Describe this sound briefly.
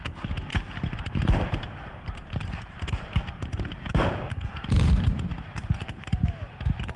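Scattered black-powder musket fire, sharp cracks at irregular intervals.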